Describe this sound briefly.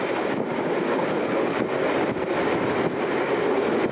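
Steady rush of a passenger train running at speed: wind noise on the microphone over the rumble of wheels on rail, with short clicks scattered throughout.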